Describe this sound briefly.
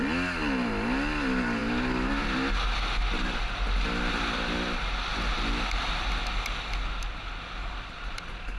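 Dirt bike engine revving, its pitch rising and falling again and again as the throttle is worked, over a steady rush of wind on a helmet-mounted microphone.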